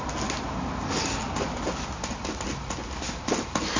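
Ballpoint pen writing letters on a sheet of paper: faint, irregular scratching and small ticks of the pen on the page.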